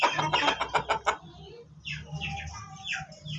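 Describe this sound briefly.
Bantam chicks peeping in a dense, continuous chorus of rapid high chirps.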